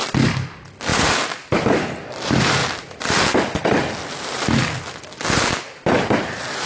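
Consumer aerial fireworks bursting overhead: a series of sharp bangs, roughly one a second, each followed by a hissing crackle from the crackling stars. Near the end the bangs give way to a steadier crackle.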